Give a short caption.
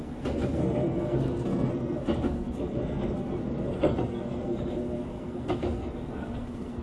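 Running noise inside the cabin of a JR Kyushu 787-series electric limited express train at speed: a steady hum and rumble of wheels on rail, with irregular knocks from the track.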